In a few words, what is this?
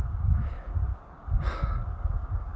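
breathing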